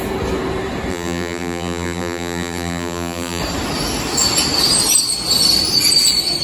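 Toyama Chiho Railway streetcar rolling into the platform with a low running rumble; from about four seconds in its steel wheels squeal on the rails in a high, ringing tone.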